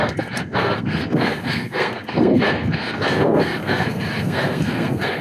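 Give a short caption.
Mountain bike rattling and clattering as it is ridden fast down a rough dirt trail, with occasional louder thumps, and the rider breathing hard.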